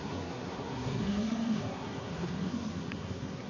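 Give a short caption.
A procession of sports cars pulling away one after another, among them a Chevrolet Corvette, a Ford Mustang and a Lamborghini Gallardo, their engines revving and accelerating past.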